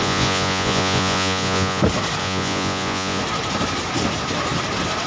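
Express passenger train running at speed, heard from aboard the moving coach: a steady rumble of the wheels on the rails.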